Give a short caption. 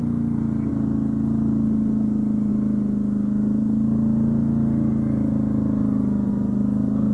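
Pickup truck engine held at high revs for a long, steady pull as its wheels churn in deep mud, the truck bogged down to the axles. The pitch sinks gradually as it labours.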